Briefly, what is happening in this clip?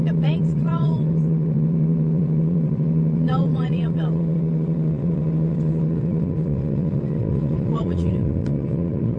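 Car engine running at idle with a steady low hum inside the cabin.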